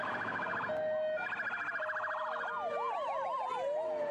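Loud police car siren with several siren tones layered: a fast warbling yelp, then up-and-down sweeps about three a second in the second half.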